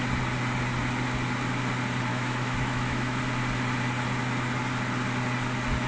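Havells I-Cool 175 mm personal fan running at high speed: a steady motor hum with an even rush of air from the blades.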